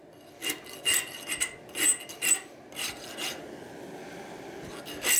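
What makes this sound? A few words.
file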